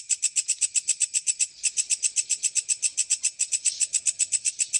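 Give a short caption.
High-pitched, fast and evenly pulsed chirring that runs without a break, from a looped bird-training recording of tengkek buto and walang kecek calls.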